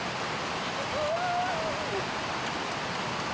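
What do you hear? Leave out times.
Close-up eating sounds of someone biting and chewing grilled pork ribs.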